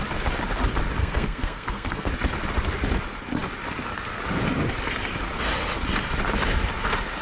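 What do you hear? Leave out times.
Mountain bike riding down a wet, muddy trail: tyres rolling over dirt and roots, with a steady rattle and clatter of small knocks from the bike over bumps.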